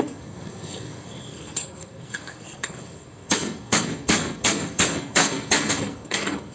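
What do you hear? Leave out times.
Hammer blows on a Hyundai Santro's wheel hub assembly during a wheel bearing replacement: sharp metal-on-metal strikes in quick runs with short pauses, one run briefly ringing.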